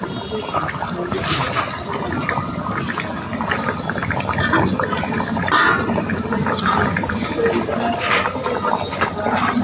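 Chicken curry gravy boiling in a kadai, bubbling with a steady run of small pops and crackles. One sharp, louder pop comes a little before five and a half seconds in and a smaller one about eight seconds in.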